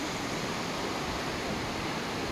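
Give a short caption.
Mountain river rushing over boulders in a gorge: a steady rush of whitewater.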